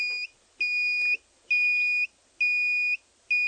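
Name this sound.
warning beeper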